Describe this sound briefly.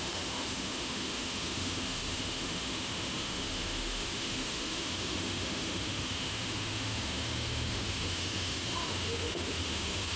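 Seafood stir-fry of shrimp, squid, onion and peppers sizzling steadily in a hot skillet, turned with a wooden spoon.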